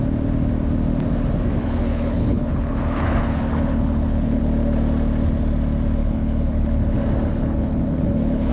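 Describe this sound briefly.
Wind buffeting a helmet-mounted camera on a moving BMW R 1250 GS motorcycle, with the bike's boxer twin engine running steadily underneath.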